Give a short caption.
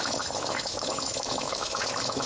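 Pot of beef and potato curry simmering, giving a faint steady run of small bubbling pops and clicks.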